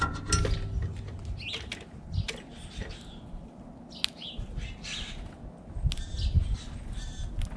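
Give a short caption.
Small birds at a bird feeder chirping in short, repeated calls, with scattered sharp clicks and irregular low thuds.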